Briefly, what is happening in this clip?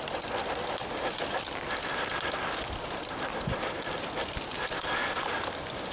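Mountain bike climbing a rocky dirt trail: tyres crunching over gravel and stones, and the bike rattling and clicking over the bumps.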